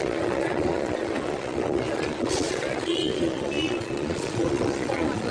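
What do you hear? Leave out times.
Wind buffeting the microphone outdoors.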